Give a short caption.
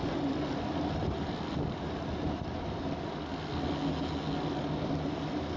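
Steady rush of wind and road noise from road bikes riding at about 34 km/h, heard through a bike-mounted action camera's microphone.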